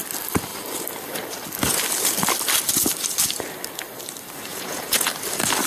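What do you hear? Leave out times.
Irregular chopping strikes of a long-handled hand tool into a packed dirt path, cutting out tree roots, with scraping and rustling of soil and leaves between the blows.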